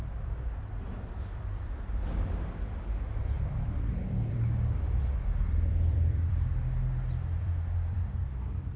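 Outdoor ambience dominated by a low rumble that builds to its loudest a little past the middle and eases off near the end.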